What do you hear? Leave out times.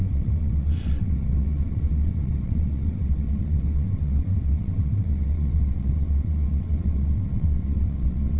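Airbus A320-232 cabin noise on descent for landing: the steady, deep rumble of its IAE V2500 turbofans and the airflow over the airframe, heard inside the cabin beside the wing, with two brief clicks.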